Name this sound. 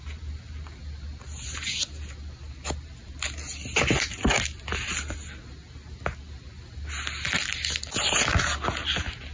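plastic sheet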